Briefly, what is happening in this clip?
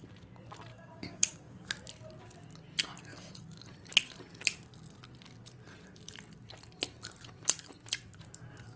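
Close-miked eating by hand: wet chewing and lip smacks.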